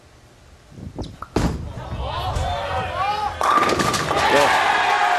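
A bowling ball lands on the lane with a sharp thud about one and a half seconds in and rolls on toward the pins, while the crowd's voices build as it travels.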